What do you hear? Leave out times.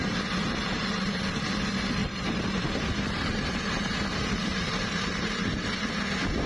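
LiuGong wheel loader's diesel engine running steadily under load as the machine pushes dirt with its bucket, a loud unbroken drone with a constant low hum.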